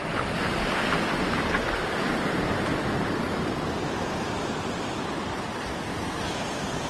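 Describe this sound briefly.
Ocean surf washing up a sandy beach: a steady rush of breaking waves, with wind on the microphone.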